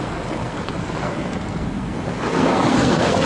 老梅海岸, 石門區, New Taipei City - The sound of the waves